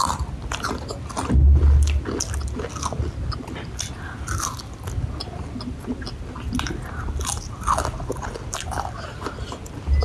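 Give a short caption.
Crisp fried samosa pastry being bitten and chewed close to the microphone: continual small crunches and chewing, with a few louder crunching bites.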